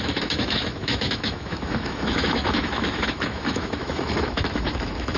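Charcoal briquettes pouring out of a paper bag and clattering onto a steel mesh charcoal grate and the lit coals beneath: a dense, uneven run of hard clicks and knocks.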